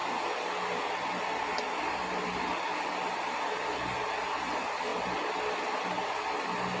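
Steady hiss of room noise with a faint low hum underneath, unchanging throughout.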